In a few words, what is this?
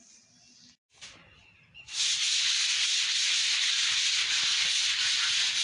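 scrubbing brush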